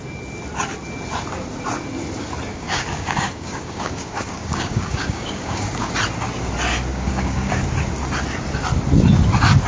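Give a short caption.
French bulldogs panting, with short rustles and clicks throughout.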